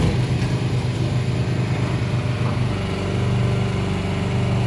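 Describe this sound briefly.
Small engine on a shed-hauling tilt trailer running its hydraulics, steady throughout, its note shifting now and then under load as the shed is pushed off the tilted bed.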